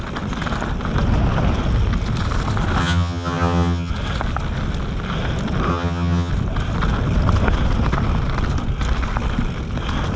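Mountain bike riding downhill on a loose dirt trail: wind rushing over the microphone, with the tyres rolling over dirt and leaves and quick rattling clicks from the bike.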